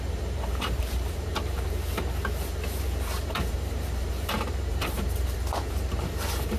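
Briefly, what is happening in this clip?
Light clicks and taps at irregular intervals, about nine in all, over a steady low hum.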